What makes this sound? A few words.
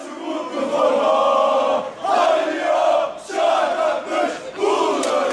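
crowd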